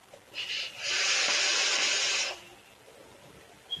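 A hit on a vape box mod with a rebuildable dripping atomizer: a short breath sound, then a quiet, steady hiss of air and vapour lasting about a second and a half that stops fairly abruptly.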